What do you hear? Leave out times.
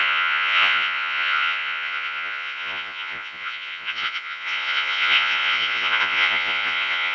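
Kart engine running under racing load, picked up by a camera mounted on the kart.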